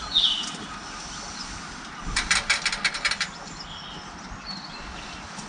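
A short high chirp just before half a second in, then a quick rattle of about ten sharp clicks lasting about a second, followed by a few faint bird chirps.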